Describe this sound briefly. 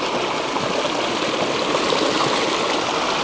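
A small rocky mountain stream running over stones and through shallow riffles.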